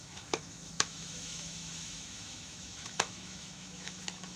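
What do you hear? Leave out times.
Handling noise from a plastic hair dryer housing being turned over in the hands: about five short sharp clicks and taps.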